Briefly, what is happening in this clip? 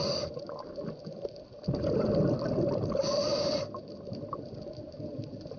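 Scuba diver breathing through a regulator underwater.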